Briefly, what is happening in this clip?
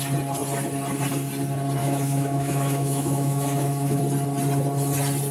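Motorboat's outboard motor running at a steady pitch.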